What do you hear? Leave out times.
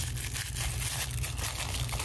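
Crinkly plastic wrapper of an LOL Surprise toy being crumpled and pulled open by hand.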